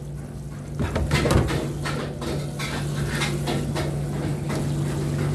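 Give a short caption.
Tap water running into a stainless steel sink while plates are scrubbed and rinsed by hand in rubber gloves, with frequent knocks and clatters of the dishes and a steady low hum underneath.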